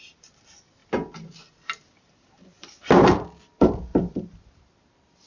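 A rusty antique bush axe, with a steel head and wooden handle, being handled and laid down on a tabletop: scattered knocks and thunks, the loudest about two and a half seconds in, followed by a quick run of smaller knocks.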